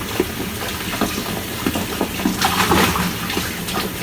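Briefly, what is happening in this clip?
Kitchen tap running steadily into a basin of water in a stainless steel sink while hands swish and rub bundles of paragis grass in it.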